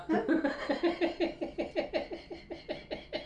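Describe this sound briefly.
Hard laughter.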